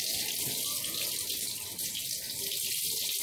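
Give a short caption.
Steady rush of running water from a garden hose, with a car being washed.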